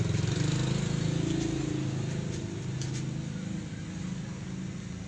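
A motor running steadily with a low hum, slowly getting quieter in the second half.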